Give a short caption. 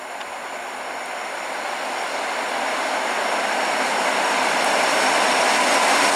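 Koleje Śląskie EN57KM electric multiple unit running past along the platform.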